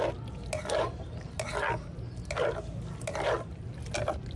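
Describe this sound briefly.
Metal spatula working in a wok of chicken pieces: first a run of sharp clicks as it taps against the bowl and the wok while the seasonings go in.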